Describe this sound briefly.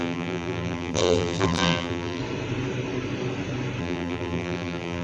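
A glass pot lid is set onto a pot of boiling daal: a light click.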